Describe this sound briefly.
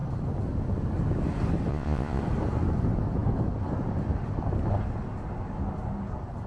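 Car driving along a rough, bad road: steady engine hum and road rumble.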